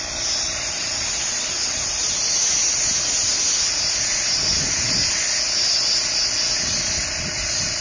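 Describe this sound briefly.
Homemade sandblaster, an air gun drawing sand from a plastic bottle hopper, blasting a steady, loud hiss of compressed air and sand onto a Briggs & Stratton lawn mower engine block. An air compressor motor hums steadily underneath.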